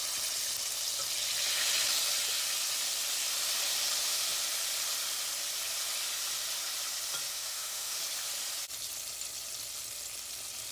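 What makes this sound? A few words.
deep frying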